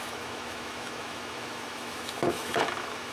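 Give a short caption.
Plastic hot glue gun being picked up from and set back down on a hard tabletop.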